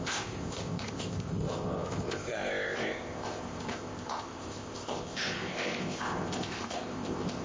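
Strong wind buffeting the camera microphone with a low rumble, over footsteps and knocks climbing stone stairs.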